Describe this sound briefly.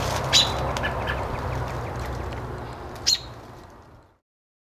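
Outdoor ambience.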